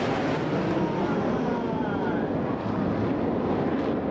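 Military jet fighters flying low overhead in formation, their engines making a loud, steady roar with a faint falling pitch as they pass.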